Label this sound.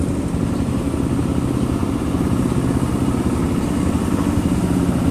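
engine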